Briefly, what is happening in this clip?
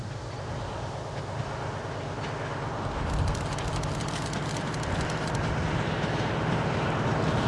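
Narrow-gauge diesel locomotive hauling coaches.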